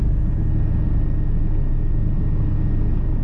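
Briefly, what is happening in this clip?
Agusta AW119 single-engine helicopter running at full rotor speed, heard from inside the cabin with the doors open: a steady, loud drone of rotor and turbine with a thin high whine above it, while power is raised for a hover check.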